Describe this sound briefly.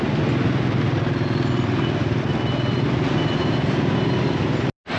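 Busy street traffic of motorbikes and cars: engines running steadily, with short horn beeps several times and people's voices nearby.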